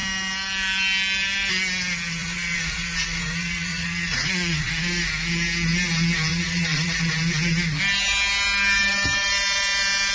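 Handheld electric rotary tool with a wire cup brush starting up and running with a steady whine, then brushing rust off an iron block, its pitch wavering under the load. It runs free again and stops just before the end.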